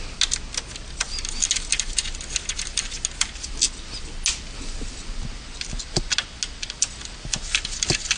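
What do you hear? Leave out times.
A No. 1 Phillips screwdriver backing out the small screws that hold a DFC3 daughter card to a Cisco WS-X6704-10GE line card: scattered sharp metallic clicks and light scraping.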